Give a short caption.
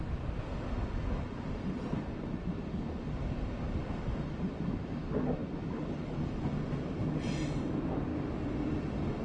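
A train running on the tracks close by.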